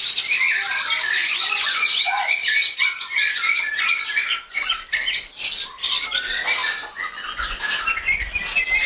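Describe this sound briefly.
Several caged songbirds singing at once: a dense, continuous tangle of rapid chirps, whistles and trills.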